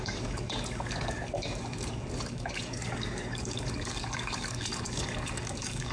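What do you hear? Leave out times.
Beef stock and water poured from a carton into a saucepan of black-eyed peas, a soft trickling and splashing of liquid.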